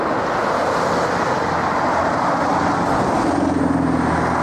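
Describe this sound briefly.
Rolls-Royce Trent 1000 engines of a British Airways Boeing 787 climbing away after takeoff, a loud steady jet roar.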